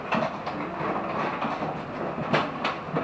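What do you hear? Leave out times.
Coaster ride cart rolling on steel rails through a tunnel: a steady rumble of wheels on track with irregular clicks and clacks.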